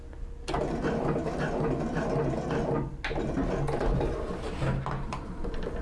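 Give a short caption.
Juki computerized sewing machine stitching along elastic on a bra band.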